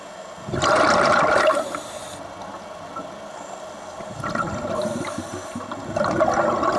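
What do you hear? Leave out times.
A scuba diver's breathing through the regulator, heard underwater.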